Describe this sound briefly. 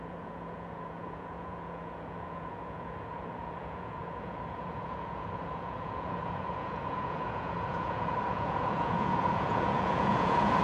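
Norfolk Southern freight train approaching and passing.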